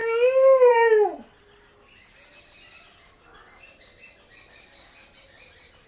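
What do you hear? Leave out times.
An Indian native dog, left tied up alone, howling: a few short rising yelps.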